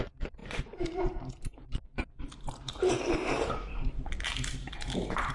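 Brittle eggshell cracking and crackling as brown boiled eggs are peeled by hand, a rapid run of sharp clicks and crunches, then mouth and chewing sounds as a piece is eaten.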